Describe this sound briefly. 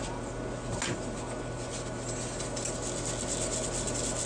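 Scrubbing and wiping at the solder side of a circuit board with a small tool and a tissue, a rough rubbing, scratching sound in uneven bursts.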